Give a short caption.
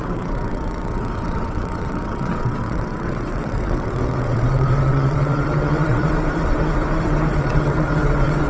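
Electric bike motor whining under way, its pitch falling, rising and falling again as the bike slows and speeds up.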